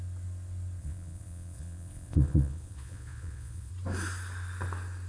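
Steady low hum under a pause in narration, with a short double bump about two and a half seconds in and a breath about four seconds in.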